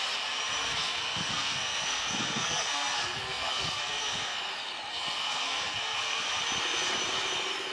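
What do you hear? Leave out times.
A handheld electric power tool whining steadily at high speed while the elephant's foot nails are trimmed.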